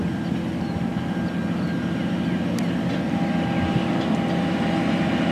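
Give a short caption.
John Deere 9520RX four-track tractor's diesel engine running steadily under load as it pulls a wide corn planter, growing louder as it comes closer.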